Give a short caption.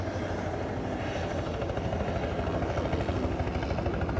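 Aircraft engine running.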